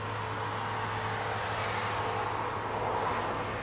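Steady motor vehicle noise: a low engine hum under a broad rushing sound that swells slightly past the middle.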